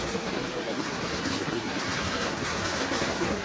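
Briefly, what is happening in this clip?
Cars of a passing BNSF manifest freight train (boxcars, covered hoppers and tank cars) rolling by close at hand: a steady, loud rumble and rattle, with the wheels clacking over the rail joints.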